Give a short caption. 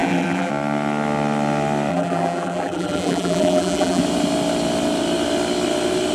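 Diesel engine of a Hino truck running.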